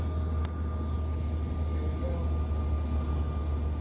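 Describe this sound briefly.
Steady cabin drone of a CRJ-700 in flight: a strong low hum from its rear-mounted CF34 turbofan engines, with a faint steady whine above it.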